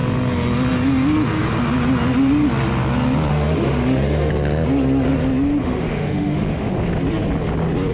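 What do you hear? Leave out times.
Honda TRX250R two-stroke quad engine revving hard under race throttle, its pitch climbing and dropping again and again with throttle and gear changes.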